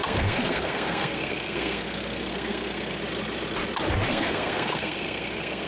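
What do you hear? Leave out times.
Dubbed truck engine sound, idling steadily.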